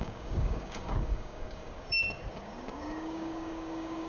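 A few dull handling bumps, then a short beep about two seconds in as the hot air rework station is switched on. Its fan then spins up in a rising hum that settles into a steady tone.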